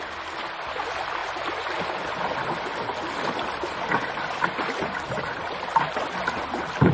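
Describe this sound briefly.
Shallow river water rushing and splashing over stones around a kayak running a riffle.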